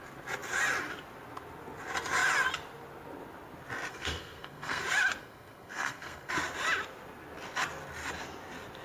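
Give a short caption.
Knife slicing raw potato into thin matchsticks on a plastic cutting board.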